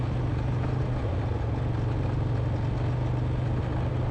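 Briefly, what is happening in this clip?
2001 Honda Recon 250 ATV's single-cylinder four-stroke engine running steadily as the quad rides along a dirt trail, a constant low drone.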